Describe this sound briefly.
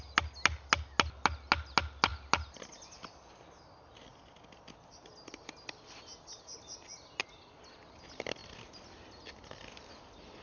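A fixed-blade bushcraft knife carving a hook notch into a green branch.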